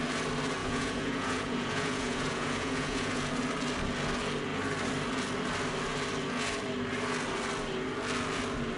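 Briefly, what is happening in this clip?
NASCAR stock car V8 engines running at racing speed: a steady, dense drone of several cars together.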